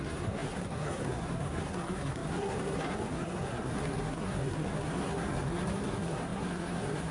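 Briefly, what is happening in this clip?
Class 37 diesel locomotive 37418's English Electric V12 engine running steadily as it hauls the train, mixed with wheel and rail noise, heard from a carriage window and echoing inside a tunnel.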